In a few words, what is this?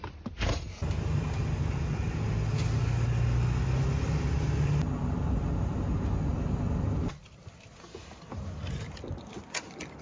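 pickup truck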